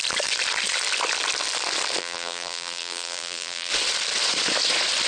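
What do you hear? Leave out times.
Cut potato chunks dropped into hot oil in a clay pot.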